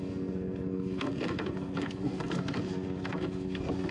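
A boat engine drones at a steady pitch. From about a second in, a dozen or so sharp, irregular knocks and clicks sound over it.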